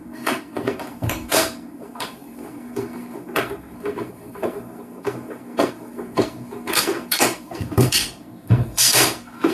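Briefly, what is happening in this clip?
Irregular plastic and metal clicks and knocks as a CNY portable embroidery machine's plastic housing is handled and worked on with a screwdriver, with several louder knocks spread through.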